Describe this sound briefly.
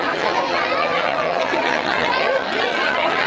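A crowd chattering.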